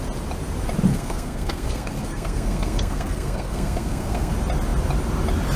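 Car's turn-signal indicator ticking about one and a half times a second inside the cabin while the car turns, over a steady low engine and road rumble. A brief rush of noise comes near the end.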